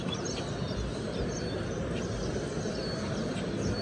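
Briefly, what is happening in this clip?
Many small cage birds, finches and softbills, chirping and calling in short scattered notes over a steady background din.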